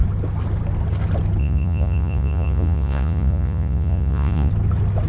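Fishing boat's engine idling with a steady low hum while water splashes against the hull. About one and a half seconds in comes a quick run of seven short, high beeps.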